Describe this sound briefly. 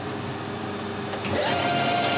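Lathe standing with its spindle stopped: a steady machine hum with a few clicks and knocks.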